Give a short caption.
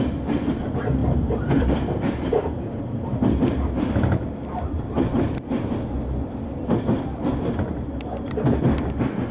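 Train running, heard from inside a carriage: a steady rumble with repeated clicks as the wheels pass over rail joints.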